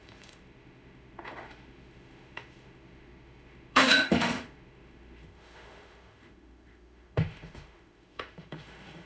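Kitchen utensils and dishes clattering on a wooden table: a loud, ringing clatter of two or three quick strikes a little over three and a half seconds in, then a single thump and a few lighter knocks near the end.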